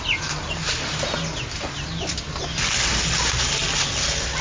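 Chickens clucking and small birds chirping, with plastic rustling as the bag around a guava on the tree is handled in the last part.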